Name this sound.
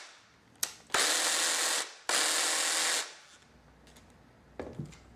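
jigsaw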